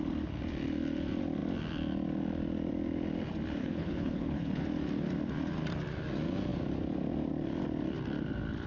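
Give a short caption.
KTM four-stroke motorcycle engine running loud and continuously as the bike is ridden.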